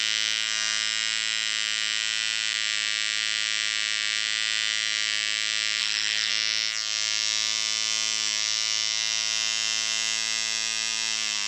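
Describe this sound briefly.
A DC Dart 0.5cc model diesel engine running flat out with a high, steady buzz after being freed from seizure and restarted.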